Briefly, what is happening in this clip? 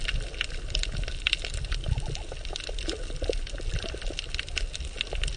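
Underwater ambience over a coral reef: a steady low rumble of moving water, with a constant scatter of small clicks and crackles.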